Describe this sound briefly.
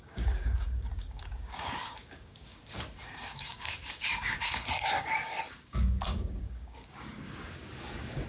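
Kitchen knife cutting up a raw whole chicken on a wooden board: crunching and tearing as the blade works through skin and joints.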